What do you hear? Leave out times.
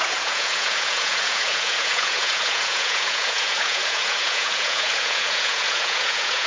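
Water pouring down a newly built stone garden waterfall and splashing into the pond, a steady rushing and bubbling.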